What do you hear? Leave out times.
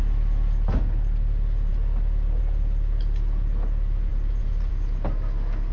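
A car engine starts up and runs with a loud, steady low drone.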